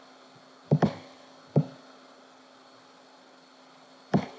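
Computer mouse clicks: a quick double click about a second in, a single click a little later, and another near the end, with near silence between.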